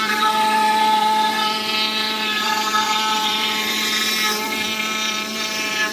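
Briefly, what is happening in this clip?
Oscillating knife cutting machine running as its head cuts into EVA foam: a steady buzz held at one constant pitch, with a noisier hiss above it that swells and fades as the knife moves.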